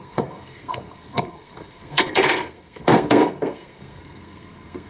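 Several light metallic clicks as a steel pick works a valve spool in its bore in an aluminium JF015E CVT valve body, a valve that is sticking. Then two louder scraping clatters about two and three seconds in as the valve body is handled and lifted off the bench.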